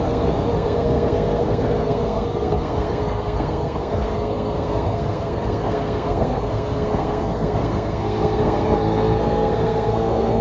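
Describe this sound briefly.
Suzuki Raider R150's single-cylinder engine running at a steady road speed, with wind rushing over the microphone.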